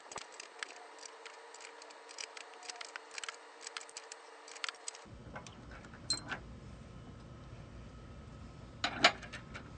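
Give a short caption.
Two steel 15 mm combination wrenches clinking against each other and against the bolt and nut of a mower-deck anti-scalp wheel as it is tightened, giving irregular sharp metallic clicks and clinks.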